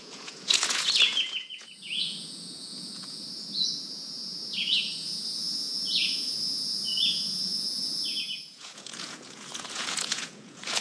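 Footsteps crunching through dry leaf litter, stopping about one and a half seconds in. Then comes a steady high insect drone, with a bird giving a series of short downward-slurred calls. Footsteps in the leaves start again near the end.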